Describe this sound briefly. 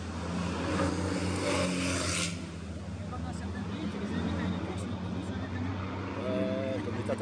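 Diesel engines of racing trucks running and driving past on the circuit. The sound swells several times as trucks go by.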